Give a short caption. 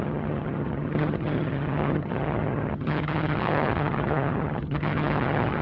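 Artillery firing and shells exploding.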